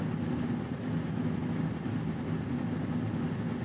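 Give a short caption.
Steady low hum of a running motor, unchanging throughout.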